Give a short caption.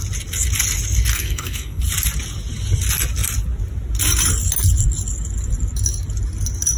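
Hands working jute twine and thin craft wire over paper: on-and-off scratchy rustling and scraping, with a few sharp clicks.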